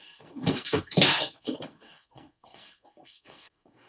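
Wrestling shoes shuffling and stepping quickly on a wrestling mat during a footwork warm-up drill, in short scuffs, with a louder flurry from about half a second to two seconds in.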